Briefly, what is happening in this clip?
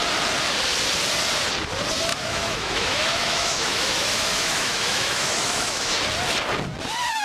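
Onboard sound of an FPV racing quadcopter in fast flight: its Emax RS2205 brushless motors and DAL V2 props whine, the pitch swelling and sinking with the throttle over a rush of wind on the camera microphone.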